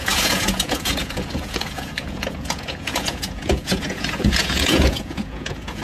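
Handling noise as a toy candy claw machine is loaded: a plastic bag rustling, wrapped candies and the machine's plastic parts clicking, with a few louder knocks past the middle.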